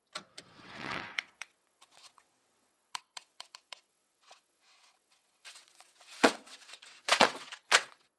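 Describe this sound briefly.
Paper fast-food packaging being handled, pulled apart and flattened: a McDonald's fries carton and burger box.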